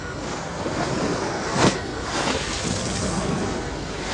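Steady open-air ambience of wind and lapping lake water, with one short sharp knock about two seconds in.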